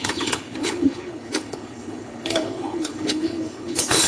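Light metallic clicks and knocks as a cake pan is shifted level on its stand inside a large aluminium pot, with a short louder scrape about four seconds in.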